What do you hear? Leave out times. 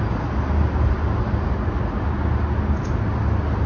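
Steady low rumble of outdoor city ambience, like distant traffic.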